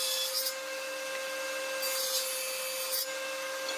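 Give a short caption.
Hollow-chisel mortiser running with a steady motor hum.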